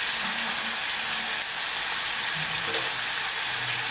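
Chicken in onion-tomato masala sizzling and bubbling in a non-stick wok with a little water added: a steady, even hiss.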